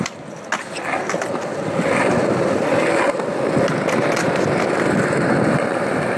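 Skateboard wheels rolling on concrete, with a few sharp clacks of the board, the loudest about three seconds in.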